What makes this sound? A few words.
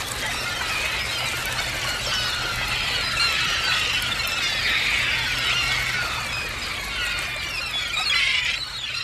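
outdoor ambience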